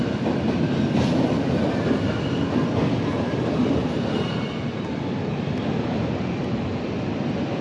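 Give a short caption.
Rhaetian Railway train running past close along the platform: a continuous loud rumble of wheels on track.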